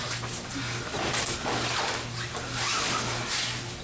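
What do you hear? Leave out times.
Karate sparring: feet shuffling and stamping on foam floor mats and padded gloves landing, a scatter of irregular knocks and thuds over a low hum.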